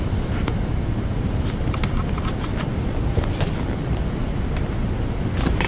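Light clicks and rubbing from a small vinyl toy figure being handled and turned in the fingers, scattered through, with a short cluster of louder clicks near the end, over a low steady hiss.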